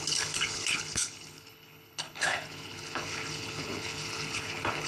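A spoon scraping and clinking against a glass bowl in quick strokes as cashew paste is emptied into a pot of curry, ending in a sharp knock about a second in. After that the curry sizzles steadily in the pot, with an occasional clink of the spoon.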